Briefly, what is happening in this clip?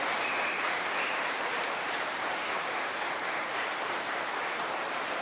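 Wedding guests applauding.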